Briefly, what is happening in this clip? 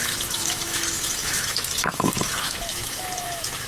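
Food frying in hot oil in a pan over a wood fire.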